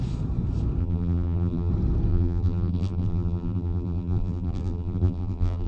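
Car road and engine rumble heard from inside the cabin while driving slowly on a wet road, with a few faint clicks and a low thump about five seconds in.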